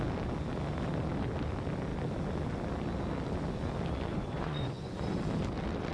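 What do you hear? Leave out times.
Quadcopter drone's motors and propellers running in flight: a steady hum with a thin high whine, under heavy wind noise on the onboard microphone.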